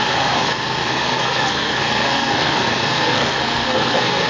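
An engine running steadily at idle, an even, unbroken drone.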